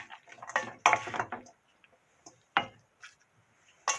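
Wooden spoon scraping and knocking against a stainless steel mixing bowl while scooping creamy corn salad onto a plate: a sharp knock at the start, a few scrapes in the first second and a half, then single knocks near three seconds and near the end.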